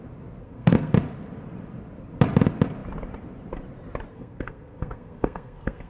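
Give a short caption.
Aerial firework shells bursting in a continuous barrage.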